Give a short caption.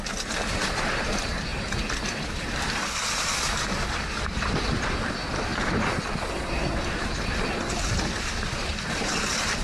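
Wind buffeting a chin-mounted GoPro's microphone while a mountain bike rolls fast down a dirt singletrack, with a steady rush of tyres on loose dirt and leaves and scattered knocks and rattles from the bike over bumps.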